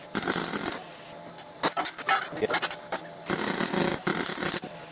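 MIG welding arc struck in a series of short runs, a crackling hiss that starts and stops four or five times, each run lasting from about half a second to just over a second.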